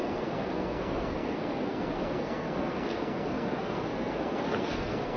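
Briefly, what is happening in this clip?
Steady rush of a fast, shallow river current flowing over a stony bed, heard close to the water.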